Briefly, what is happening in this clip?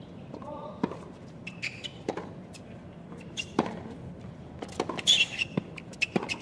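Tennis rally on a hard court.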